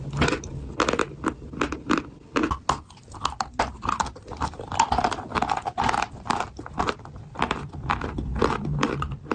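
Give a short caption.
A block of white chalk being bitten and chewed: a dense run of sharp, crisp crunches as it breaks between the teeth.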